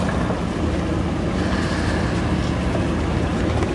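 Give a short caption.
Boat engine running steadily at a harbour, with people's voices in the background.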